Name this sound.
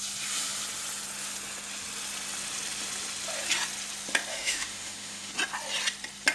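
frying pan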